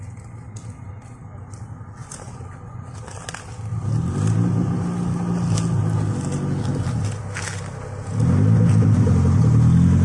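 Suzuki Jimny 4x4's engine working its way up an off-road track: a low hum at first, then pulling harder about four seconds in, easing off briefly and rising again near the end as it comes close.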